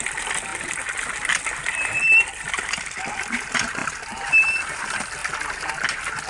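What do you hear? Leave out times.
Water running from a hand pump's spout into a plastic bucket, with small splashes and sloshing as raw chicken pieces are washed by hand in a basin of water.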